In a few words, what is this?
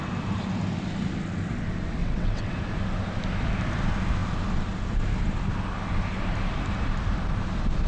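farm machinery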